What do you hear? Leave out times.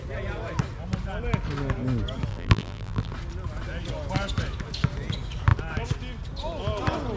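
Basketball bouncing irregularly on an outdoor hard court during a pickup game, mixed with players' footsteps and indistinct voices calling out.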